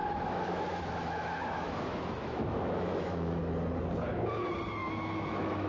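Car tyres squealing as cars are driven hard, engines running underneath: one long squeal over the first two seconds, then another, higher squeal in the last second and a half.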